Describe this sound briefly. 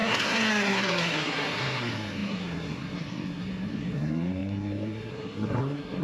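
Turbocharged BMW E30's exhaust as the engine is revved over and over, its pitch climbing and falling away many times.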